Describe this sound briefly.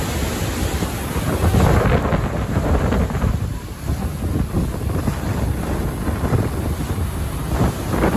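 Large waterfall rushing: a loud, steady noise of falling white water.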